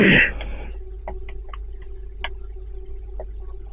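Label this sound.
computer mouse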